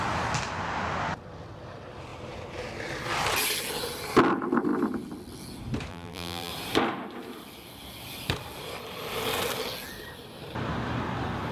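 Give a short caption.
BMX bike riding on pavement and concrete: tyres rolling, with several sharp knocks of landings and the bike striking edges.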